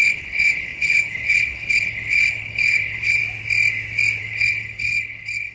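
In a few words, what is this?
cricket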